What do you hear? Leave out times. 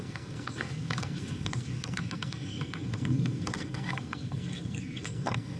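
Footsteps through grass with irregular clicks and knocks of a handheld camcorder being carried along, over a low rumble, with a few faint high chirps.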